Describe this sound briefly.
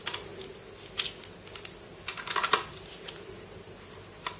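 Small clicks and taps of a precision screwdriver and Torx mounting screws against a solid state drive's case as the screws are fitted into its side: scattered light ticks.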